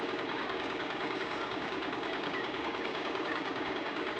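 Electric sewing machine running steadily at speed, the needle stitching rapidly through a section of woven cord.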